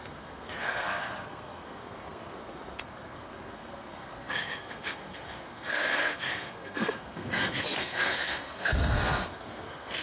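A woman crying: ragged sniffs, gasping breaths and a few choked sobs, coming thickest from about five and a half seconds in, with the loudest, a heavy low blast of breath, about eight and a half seconds in.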